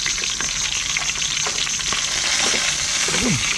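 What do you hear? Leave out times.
Dried fish (daing) frying in hot oil, a steady loud sizzle and spatter.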